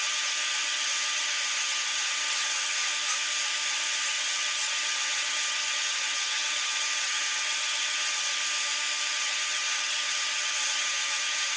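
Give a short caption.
Belt grinder running steadily while a small metal part is held against the abrasive belt.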